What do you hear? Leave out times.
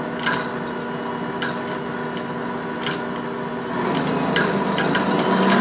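Ankarsrum stand mixer's motor driving the whisk attachment in an empty plastic bowl: a few clicks as the whisk is seated.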